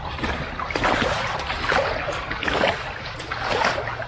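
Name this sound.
footsteps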